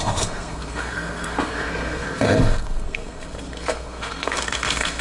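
Knife cutting through the strong bones of a tautog (blackfish) being filleted, with a heavy thump about two and a half seconds in, then a quick run of small cracks and crunches.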